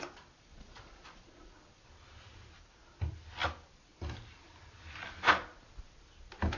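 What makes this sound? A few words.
trowel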